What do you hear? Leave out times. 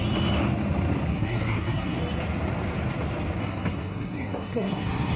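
Steady engine and road noise of an MSRTC Ashok Leyland ordinary bus under way, heard from a seat by an open window.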